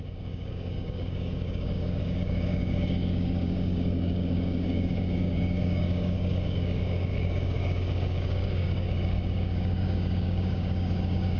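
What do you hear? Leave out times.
Robinson R44 helicopter heard from inside the cabin, its piston engine and rotor running steadily on the ground.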